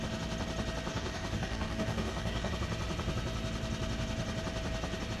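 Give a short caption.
Military helicopter in flight heard from inside its cabin with the side door open: the rapid, steady beating of the main rotor with a steady high whine over it.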